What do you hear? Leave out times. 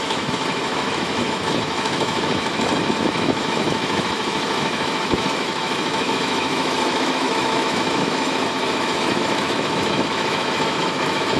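Whirling-of-shaft lab rig running: an electric motor spins a thin shaft held between chucks, giving a steady mechanical hum with a faint whine and rattle and a few sharp clicks. It grows slowly louder as the shaft speeds up toward its critical (whirling) speed, where it vibrates violently.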